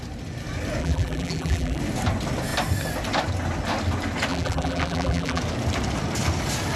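Amusement-ride cars rumbling along a steel track, with a steady low rumble and many quick clattering clicks.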